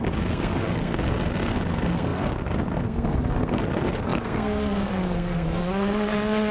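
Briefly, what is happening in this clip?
Multirotor drone's electric motors and propellers, heard from its onboard camera: a steady hum whose pitch steps down and back up several times as the throttle changes during the descent.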